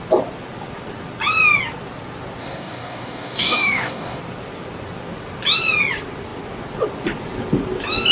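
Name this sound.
kitten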